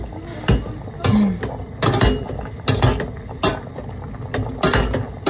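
Spoon clinking and scraping against the inside of a stainless steel cooking pot during stirring: a series of irregular sharp clinks, roughly one or two a second.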